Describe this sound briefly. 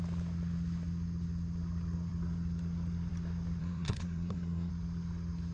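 Steady low drone of an engine.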